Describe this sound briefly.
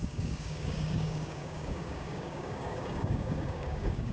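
Ford Super Duty hi-rail pickup truck running along the railroad track and passing close by.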